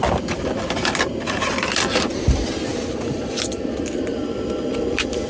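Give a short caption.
Small hard kitchen items being handled.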